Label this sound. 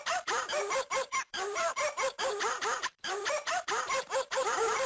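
ringtone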